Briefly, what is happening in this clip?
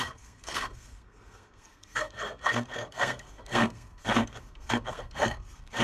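Spring pole lathe turning a bark-on log spindle.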